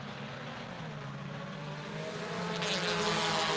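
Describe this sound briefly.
A pack of compact dirt-track race cars running at speed, their engines droning together as the race gets under way.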